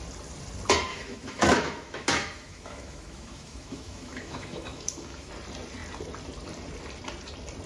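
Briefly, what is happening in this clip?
Stew simmering and bubbling in a large aluminium stockpot on a burner: a steady watery hiss.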